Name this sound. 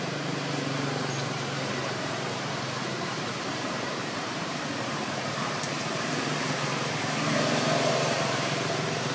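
ambient noise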